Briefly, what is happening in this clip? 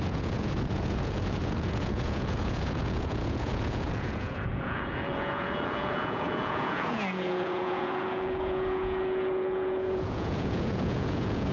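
McLaren 720S twin-turbo V8 driven hard at speed, heard through heavy wind and road noise on a camera mounted outside the car.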